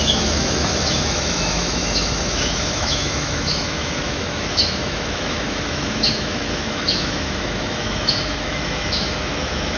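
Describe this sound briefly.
Steady rumble of a moving vehicle with a constant hum.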